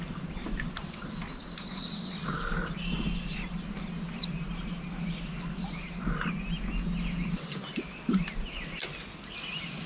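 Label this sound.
bird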